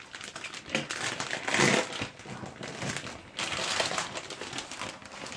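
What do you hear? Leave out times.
Crinkling and rustling of a plastic trading-card starter-pack bag being slit open with a utility knife and handled, in irregular bursts.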